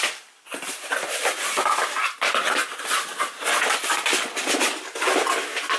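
Cardboard box and packing paper being handled: dense, crackly rustling and crinkling with many small sharp crackles, starting about half a second in.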